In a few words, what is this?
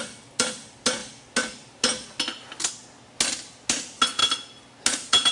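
hammer on anvil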